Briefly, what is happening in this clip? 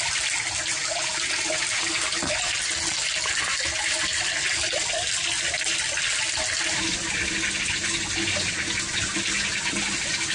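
Water running steadily, like a tap or pipe flowing, with a few small clicks and knocks.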